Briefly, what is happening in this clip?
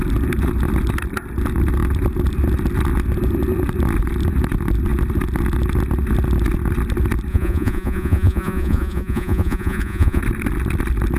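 Riding noise from a mountain bike going down dirt single track, picked up by a GoPro.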